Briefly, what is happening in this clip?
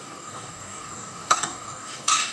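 Metal spoon clinking and tapping against plastic bowls as diced raw chicken is spooned into a food chopper: about a dozen short, sharp clicks at irregular intervals.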